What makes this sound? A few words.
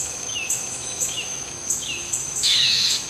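mockingbird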